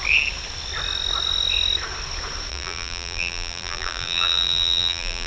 Frogs chirping, Firefly habitat area
Puli Township, 華龍巷164號